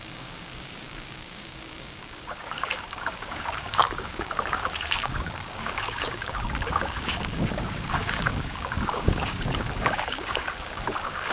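Water lapping and trickling around a kayak, with light knocks against the hull and one sharper knock about four seconds in; before that, only a faint low hum.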